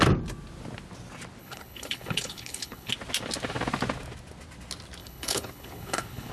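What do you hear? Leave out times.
Handling sounds inside a car cabin: a car key and keyring jangling.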